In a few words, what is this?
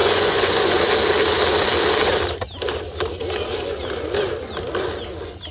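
RC truck motor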